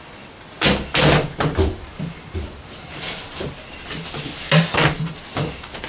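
Sharp wooden knocks as a thin drawer-bottom panel is slid into the grooves of a flat-pack wooden drawer and pushed home. There are two loud knocks about a second in and a few smaller ones around five seconds in.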